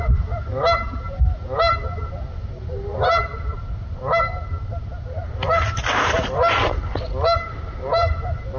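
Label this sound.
goose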